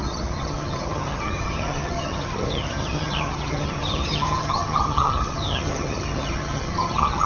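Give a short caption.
Outdoor ambience with small birds chirping in short, scattered calls and bunches of quick notes, over a low rumble that comes and goes.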